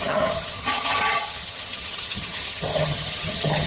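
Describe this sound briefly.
Oil sizzling steadily in a hammered aluminium kadai under freshly added diced beetroot and potato, growing a little louder after the midpoint.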